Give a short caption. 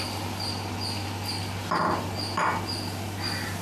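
Tamarind extract hitting hot, sautéed masala and tinda in a clay pot.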